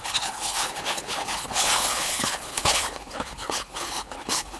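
Handling noise as a camera is set down beside a car's glove compartment: rustling with scattered small clicks and knocks, and a louder rush of rustling about two seconds in.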